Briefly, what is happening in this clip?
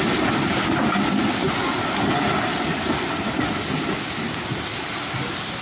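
Steam train passing on the embankment: steam hissing over the rumble of the carriages, with wheels clicking on the rail joints.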